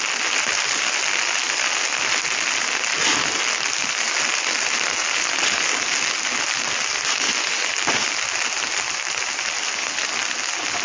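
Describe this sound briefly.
Heavy rain falling steadily, a dense even hiss of drops on leaves, ground and roofs, with now and then a sharper close tap.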